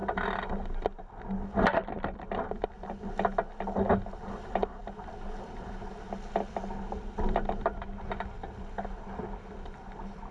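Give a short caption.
Water rushing and splashing along the hull of a 49er skiff sailing fast, with frequent irregular knocks and rattles from the boat's fittings and rigging.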